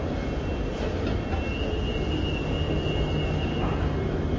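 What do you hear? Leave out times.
Steady low rumble and hum of a railway station's machinery: the escalator running and a train at the platform.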